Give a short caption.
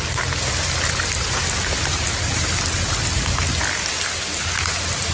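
Steady spring rain falling, an even hiss with scattered single drops ticking now and then, over a low rumble.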